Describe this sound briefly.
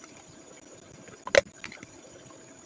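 Clinks and knocks from a spoon and plastic containers being handled on a table while drinks are made.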